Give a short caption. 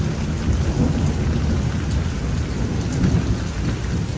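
Steady rain falling.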